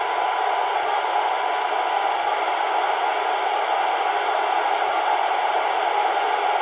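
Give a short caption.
Yaesu FT3D handheld radio's speaker hissing with FM receiver noise, a faint steady 1 kHz test tone just audible through the hiss: a very weak signal from a TinySA Ultra generator near the limit of the receiver's sensitivity.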